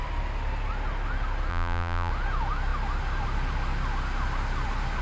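An emergency-vehicle siren at the end of a falling wail, switching about a second in to a fast, repeating up-and-down yelp, over a steady low rumble.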